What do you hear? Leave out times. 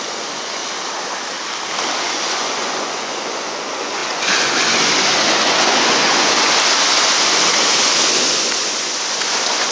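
Ocean surf breaking and washing up a sandy beach, swelling and fading in three slow surges.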